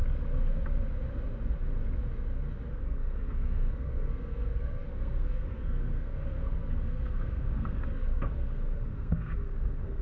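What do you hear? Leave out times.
Airflow buffeting the microphone of a camera mounted on a tandem hang glider's wing in flight.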